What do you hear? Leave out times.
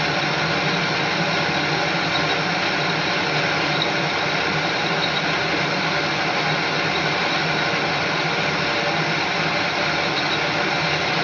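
Metal lathe running with its chuck spinning a steel bar: a steady mechanical drone with a constant whine of several tones from the drive and gears.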